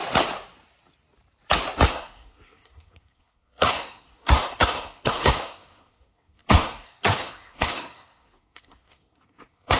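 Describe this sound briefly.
Handgun shots fired in quick pairs, about twenty shots in all, with short pauses between the pairs as the shooter moves between firing positions; each crack has a brief echo.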